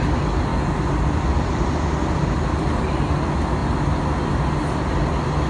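Steady low rumble of engine and airflow noise inside the cabin of an Airbus A321-200 climbing out after takeoff.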